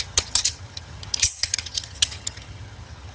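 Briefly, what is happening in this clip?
Ballpoint pen writing on paper.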